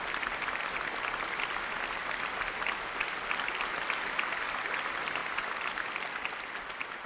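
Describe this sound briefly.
Large concert-hall audience applauding steadily.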